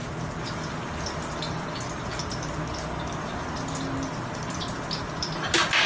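Bread frying in oil in a pan, a faint steady sizzle with scattered light crackles. A brief loud noise cuts in about five and a half seconds in.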